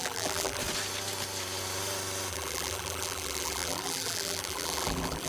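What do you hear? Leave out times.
Chainsaw engine running steadily.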